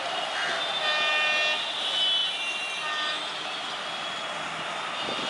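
Indian Railways WAP-1 electric locomotive sounding its horn twice as it pulls away with a passenger train: a blast of about a second starting just over half a second in, then a shorter one about two and a half seconds in. Under both is the steady whine of the running locomotive, with a few low knocks near the end.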